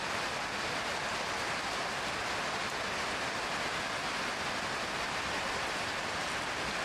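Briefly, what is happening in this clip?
Heavy rain pouring down, a dense steady hiss.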